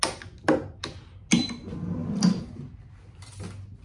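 Tennis racquet stringing machine: a few sharp clicks and knocks from its clamps and tensioning mechanism in the first second and a half as a main string is pulled to tension and clamped, followed by quieter handling noise.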